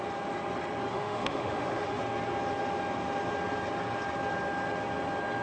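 Steady machinery hum with a thin, constant whine over it, and a single sharp click about a second in.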